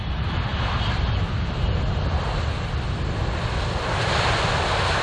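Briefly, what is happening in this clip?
Boeing 777-300ER's GE90 turbofans landing: a faint engine whine on approach drifting slightly down in pitch.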